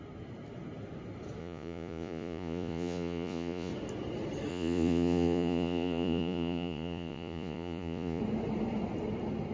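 London Overground Class 710 electric multiple unit pulling into a station: the rumble of wheels on rails grows steadily louder, peaking about five seconds in as the front draws level, with a few clicks over the rail joints and a thin high whine as the train slows.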